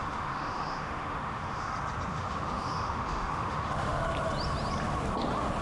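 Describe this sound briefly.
Outdoor dusk ambience fading in: many short, high bird chirps over a steady insect hum.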